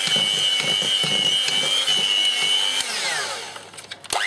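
Electric hand mixer running with a steady whine, its beaters churning a dry, crumbly cake mixture. About three seconds in it is switched off and winds down, then near the end it is started again and whines quickly back up to speed.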